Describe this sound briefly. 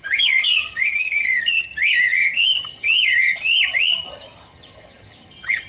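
Chinese hwamei singing vigorously: long, varied runs of rapid, sliding whistled notes repeated in quick series.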